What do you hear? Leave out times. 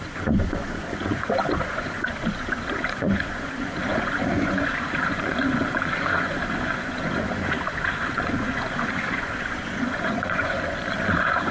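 Choppy water slapping and splashing against an Epic V7 surfski's hull as it is paddled through waves, with paddle blades dipping and irregular sharper slaps.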